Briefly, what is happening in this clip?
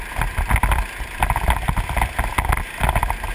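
Go-kart engine running hard through a lap, heard from the kart itself, with wind buffeting the onboard microphone into a constant rough rumble.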